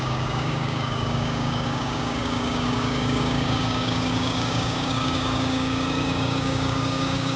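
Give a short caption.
Pro Stock pulling tractor's turbocharged diesel engine, Minneapolis-Moline bodied, held at high revs with a turbo whine that slowly rises.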